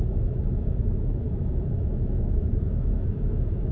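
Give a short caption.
Steady low rumble of a car driving: road and engine noise with no change in pace.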